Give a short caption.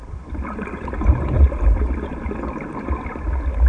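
Scuba diver breathing through a regulator underwater: a short hiss on each inhale.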